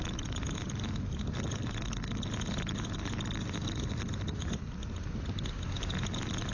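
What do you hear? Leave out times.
Traffic noise close behind a concrete mixer truck: a steady diesel engine running low, with road and wind noise.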